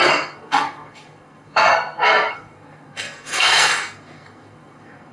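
Cardboard jigsaw puzzle pieces being handled and pressed into place: a series of about six short taps and scrapes in the first four seconds, the last one a longer sliding rub.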